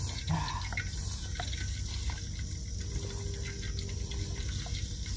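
Water dripping and trickling in small, scattered ticks over a steady low background hum.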